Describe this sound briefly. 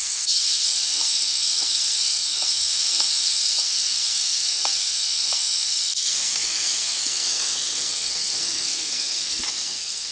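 Hot grilled camel-meat shashlik sizzling: a steady high hiss that steps up and down abruptly a few times.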